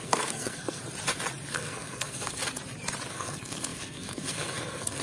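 Hands squeezing and crumbling a dry chunk of gritty black concrete mix: crunching, with a dense run of small crackles as crumbs and powder patter down into a plastic basin.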